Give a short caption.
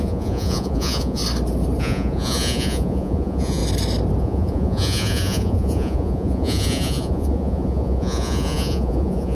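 Felt-tip washable marker drawing on a folded paper towel: a dozen or so short, scratchy strokes of the tip across the paper, one after another, over a faint steady hum.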